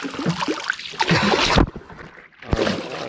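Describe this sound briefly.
A tarpon thrashing at the surface beside the boat, splashing and throwing water.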